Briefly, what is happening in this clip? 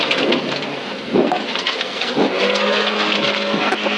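Volvo 940 rally car's engine heard from inside the cabin under hard acceleration on a gravel stage. Its pitch climbs and drops repeatedly with gear changes and corners. Loose gravel crackles and clatters against the tyres and underbody throughout.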